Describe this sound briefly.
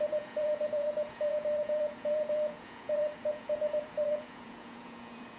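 Morse code sidetone from an Icom IC-7300 transceiver: a single high tone keyed on and off in dots and dashes.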